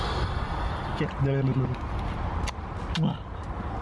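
Steady outdoor rumble and noise, with a short hummed voice sound about one and a half seconds in and another brief one near the end.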